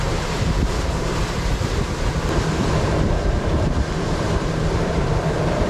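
Steady wind buffeting the microphone, with small waves washing against the boat.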